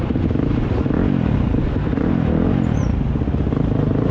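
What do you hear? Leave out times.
Husqvarna FC350 single-cylinder four-stroke motocross bike engine revving up and down as it is ridden, with some clatter.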